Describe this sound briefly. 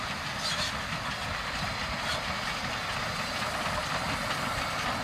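A 760 mm narrow-gauge steam train hauled by a 1906 Krauss steam locomotive runs past, growing louder as the carriages roll by with wheels clicking over the rail joints.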